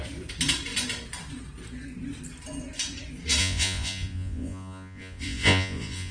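Metal clicks and clatter come in short runs as a front wheel hub is fitted into the fork of a homemade scooter frame, with a sharp knock about five and a half seconds in.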